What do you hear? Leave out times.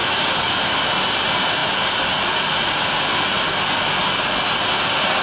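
A steady, even rushing noise like a distant jet engine or a drone of static.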